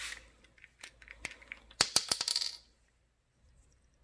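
Small plastic cap of a peppermint essential oil bottle being twisted open and set down on a granite countertop: a few light clicks, then a quick clattering run of sharp clicks about two seconds in.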